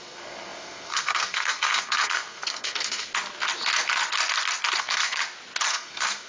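Plastic clicking and clacking of an mf8 Square-1 II puzzle's layers being turned quickly by hand. A rapid, irregular run of clicks starts about a second in.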